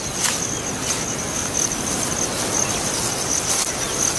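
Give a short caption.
Insect chorus trilling steadily at one high pitch, with scattered short clicks.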